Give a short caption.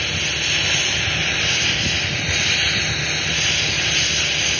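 Arc cutting torch cutting into steel, a loud steady hiss with the crackle of the arc, stopping briefly a few times as the trigger is released.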